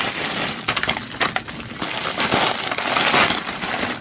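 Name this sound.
plastic bag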